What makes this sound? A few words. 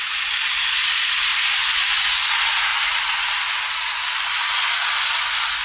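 hiss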